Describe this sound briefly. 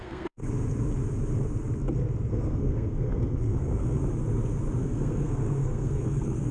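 Steady wind rush on the microphone and tyre rumble on asphalt from a mountain bike moving at speed, heard through a camera mounted on the bike.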